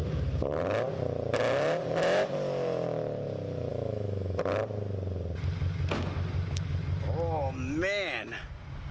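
Subaru BRZ's flat-four engine revving through Tomei headers and an Invidia N1 exhaust in a parking garage, its pitch rising and falling in repeated blips, with a bigger rev up and back down about seven seconds in. A brief beep at the very start.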